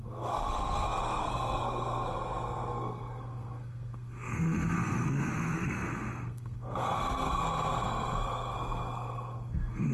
man breathing deep